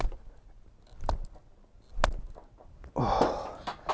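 Close handling noise from unhooking a trout with fishing pliers: several sharp clicks and knocks over low thumps, with a man's loud breathy gasp about two and a half seconds in.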